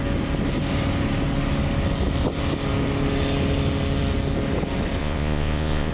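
Boat engine running with a steady drone, with wind on the microphone.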